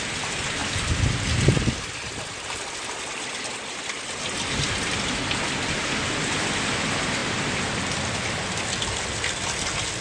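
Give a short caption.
Heavy hurricane rain pouring down in a steady hiss, blown by strong wind. Now and then gusts buffet the microphone with a low rumble.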